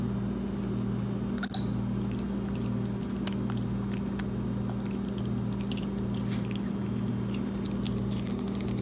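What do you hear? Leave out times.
White-faced capuchin monkey eating a chocolate-coated ice cream cone: scattered crunches and mouth smacks.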